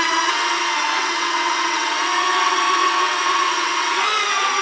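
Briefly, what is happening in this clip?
Small toy quadcopter with four ducted propellers hovering, its electric motors and propellers giving a steady buzzing whine.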